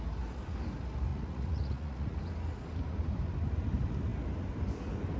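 Steady city street noise, mostly a low rumble of traffic, with no single sound standing out.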